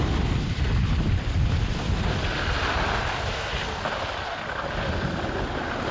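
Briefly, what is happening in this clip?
Wind rushing over the camera microphone while sliding downhill on snow.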